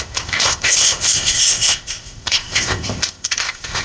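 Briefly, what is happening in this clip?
Socket ratchet clicking on the catalytic converter's flange nuts, mixed with irregular metal clinks and scrapes from tools and exhaust parts being handled.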